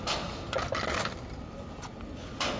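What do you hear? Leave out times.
Irregular metallic clinks and taps as a construction worker handles steel tools and hardware, over a steady low rumble of site noise.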